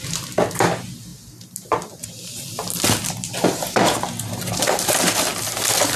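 Plastic wrapping crinkling and rustling as a rolled diamond-painting canvas is handled and lifted out of its box, with scattered light knocks. A brief lull about a second in, then busier crinkling from about two and a half seconds in.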